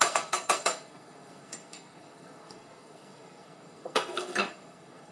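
A spatula striking a frying pan in a quick run of about five clanks, then a couple of small clicks. About four seconds in, a glass pan lid clatters and clinks as it is set onto the pan.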